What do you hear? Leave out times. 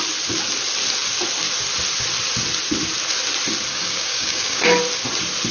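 Chopped vegetables sizzling in hot oil in a non-stick kadhai as they are tipped in and stirred with a wooden spatula.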